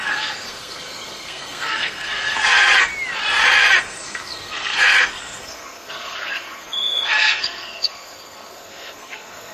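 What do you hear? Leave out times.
Wild birds chirping and calling in a series of short calls, some with quick sliding notes.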